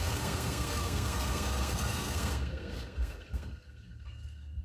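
Combustion blower fan of an Axeman-Anderson 130 coal stoker running with a steady whir and low hum, then switching off about two and a half seconds in and spinning down over about a second. A few faint ticks follow.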